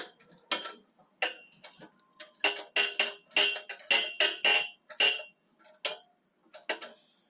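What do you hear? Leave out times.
Sharp metallic clicks and clinks of hand tools working on a steel beam.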